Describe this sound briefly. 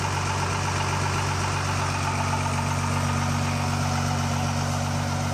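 1991 Dodge W250's intercooled Cummins 5.9-litre inline-six turbo diesel idling steadily, exhausting through a 5-inch stack.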